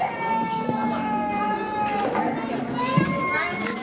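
Young children's voices in a busy play area, with one high-pitched voice held steady for about two seconds near the start and a shorter rising one near the end.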